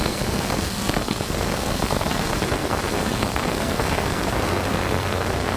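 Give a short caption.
3DR Solo quadcopter's electric motors and propellers running steadily in flight, heard close up from the drone's own camera: a loud whir with a thin high whine above it.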